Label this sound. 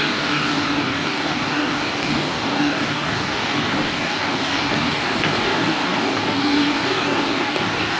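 truck engine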